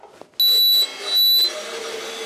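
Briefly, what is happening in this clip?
Portable band saw cutting through steel tube.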